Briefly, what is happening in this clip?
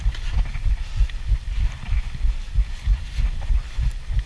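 Mountain bike riding fast over a dirt forest trail, heard from a bike-mounted camera: a steady rumble of tyres and buffeting on the microphone.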